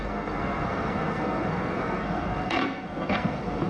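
Glass pan lid set down onto a large pan of simmering stew, clinking against the rim twice about three seconds in, over a steady hiss.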